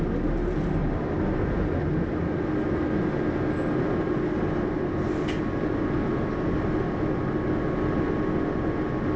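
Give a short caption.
Hino QDG-KV290N1 city bus under way, heard from on board: a steady diesel engine drone with road noise.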